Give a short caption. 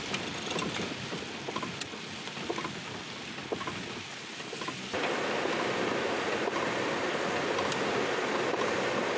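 Heavy rain drumming on a car's roof and windshield, heard from inside the moving car.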